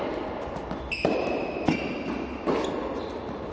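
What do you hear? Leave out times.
Tennis serve and baseline rally.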